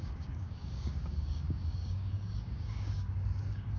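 Steady low wind rumble on the microphone, with faint high-pitched animal chirps repeating about once or twice a second.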